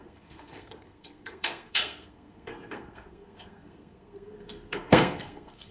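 Screwdriver working the power supply's mounting screws on the back of a steel computer case: scattered sharp metal clicks and knocks as the screws are retightened, the loudest a little after five seconds in.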